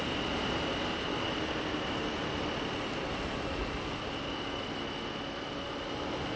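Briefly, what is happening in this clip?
Honda SH150i scooter's single-cylinder engine running at cruising speed, with wind and road noise over the microphone and a steady high whine above the engine note.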